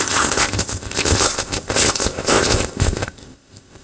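Foil trading-card pack wrapper being torn open and crinkled by hand, an irregular crackling with a few sharper tearing bursts. It stops abruptly a little after three seconds in.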